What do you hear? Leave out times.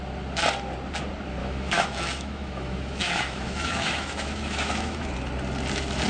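Caterpillar 315D excavator's diesel engine running with a hydraulic disc mulcher head spinning.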